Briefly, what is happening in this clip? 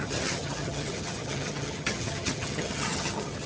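Paper wrapping crinkling and tearing as it is pulled off a potted plant by hand, faint.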